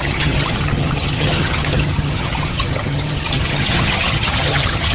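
Strong gusty wind buffeting the microphone, a low rumble that swells and drops, with small waves lapping on the stony shore beneath it.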